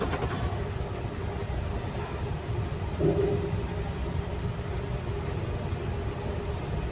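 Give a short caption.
Steady low rumble of a roll-on/roll-off ferry under way, heard from its enclosed vehicle deck.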